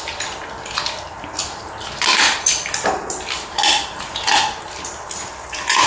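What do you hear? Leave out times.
A Rottweiler chewing a raw chicken drumstick: irregular crunching and sharp cracks as it bites through the bone.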